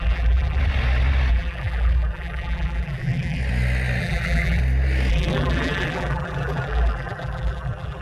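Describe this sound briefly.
Tractor engine running steadily, its revs rising and falling a few times as it works a front loader moving round hay bales.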